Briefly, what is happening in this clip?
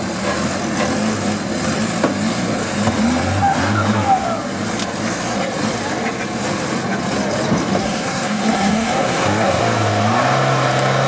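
A 4x4 off-road trial buggy's engine revving unevenly as it crawls up over boulders.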